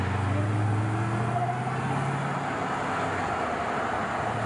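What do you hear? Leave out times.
Dodge Durango SRT Hellcat's supercharged 6.2-litre HEMI V8 running at a light cruise, its low engine note rising and falling over road noise.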